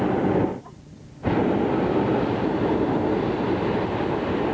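Hot-air balloon propane burner firing with a steady, loud blast. It shuts off sharply for about half a second a little under a second in, then fires again abruptly.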